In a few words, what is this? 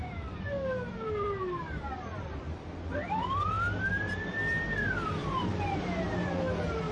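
police siren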